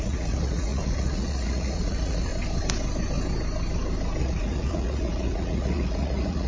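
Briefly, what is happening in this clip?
Steady low wind rumble buffeting the microphone on an open sea cliff, with a few brief faint clicks.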